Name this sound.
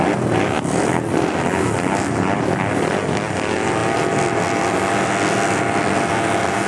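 motorcycle engine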